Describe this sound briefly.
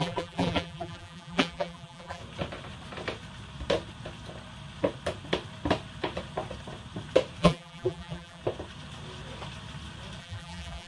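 A black plastic spoon stirring and scooping chunks of meat and boiled egg in a non-stick pot of Ofada stew: irregular clicks and knocks of spoon against pot.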